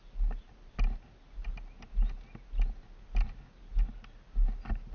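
Walking footsteps on a gravel and asphalt driveway: an even thump with a scuff about every 0.6 seconds, close to the microphone.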